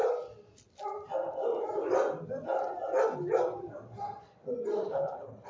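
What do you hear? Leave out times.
Shelter dogs barking over and over in a kennel block, several barks close together with almost no pause.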